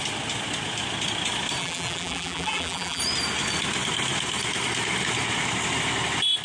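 Road traffic crossing a level crossing: lorry and motorcycle engines running, with many short clicks and knocks. A vehicle horn beeps briefly at the start and honks several quick times, loudest, near the end.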